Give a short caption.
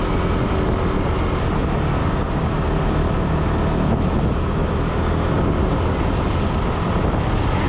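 Steady vehicle running noise with wind rumbling on the microphone, as when riding along.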